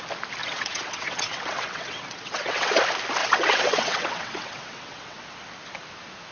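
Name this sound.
water splashing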